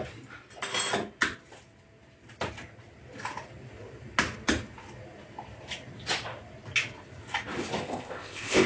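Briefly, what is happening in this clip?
Kitchen clatter: scattered knocks and clicks of dishes, utensils and a sandwich toaster's lid being handled.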